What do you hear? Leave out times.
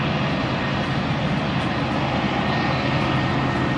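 Steady rumbling drone of a running vehicle, with a constant low hum under a broad hiss.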